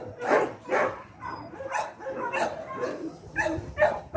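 A dog barking repeatedly in short, uneven barks, about two a second.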